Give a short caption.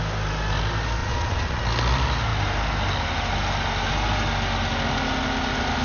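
Farm tractor's diesel engine running steadily under load as it tows a wagon, with a higher mechanical whine that rises and falls now and then.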